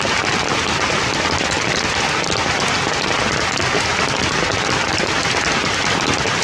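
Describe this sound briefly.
Steady rain falling on forest leaves: a dense, even patter of drops that does not let up.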